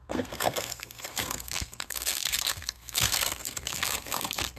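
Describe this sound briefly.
Foil wrapper of a Panini Donruss Optic basketball card pack crinkling as it is handled and torn open.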